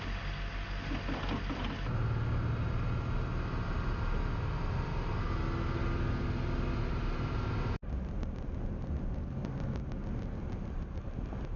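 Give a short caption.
Heavy diesel engine of an M1078 LMTV truck running steadily as it pushes snow with a Fisher V-plow.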